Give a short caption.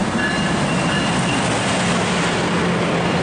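Amtrak passenger train pulling into the station, its coaches rolling slowly past at close range.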